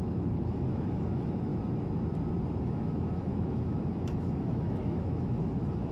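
Steady cabin noise inside an Airbus A220-300 airliner on approach: a deep rush of airflow and the hum of its Pratt & Whitney PW1500G geared turbofan engines, heard from a window seat. A faint click comes about four seconds in.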